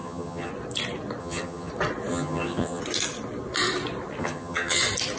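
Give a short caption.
Metal fork and spoon scraping and clinking on a ceramic plate while scooping up fried rice.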